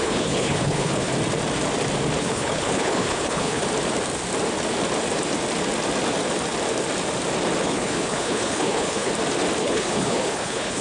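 Heavy thunderstorm rain pouring steadily onto wet pavement, a continuous even hiss.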